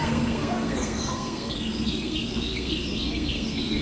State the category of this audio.
Soundscapes > Nature